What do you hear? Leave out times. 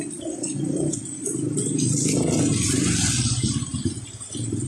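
A motor vehicle passing on a rain-wet street.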